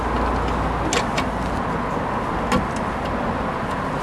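Three light plastic clicks over a steady low hum: a new plastic retaining clip being pressed into the car's door glass at the window-regulator rail.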